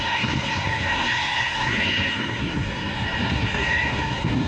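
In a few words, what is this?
jet engine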